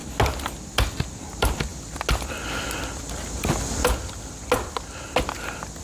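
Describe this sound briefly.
Batoning.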